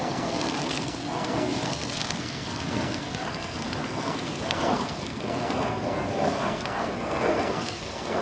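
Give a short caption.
T-bone steak sizzling and crackling on the hot grate of a charcoal kettle grill over glowing briquettes.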